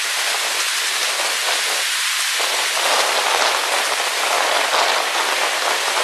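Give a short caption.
Steady hiss with dense crackling, the crunch and clatter of broken concrete and rubble being worked by an excavator bucket.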